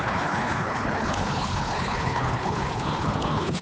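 Street traffic noise: a motor vehicle's engine running close by, a steady low hum over road noise that holds at a constant level.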